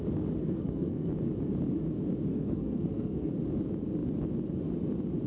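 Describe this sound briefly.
Cabin noise of a Boeing 757 on its takeoff roll: the engines at takeoff power and the rumble of the runway, heard from inside at a window seat over the wing as a steady, loud, low rumble.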